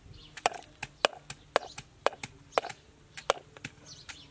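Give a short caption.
Repeated sharp knocks of a cleaver chopping on a wooden cutting board and a pestle pounding a herb paste in a stone mortar, some in quick regular runs.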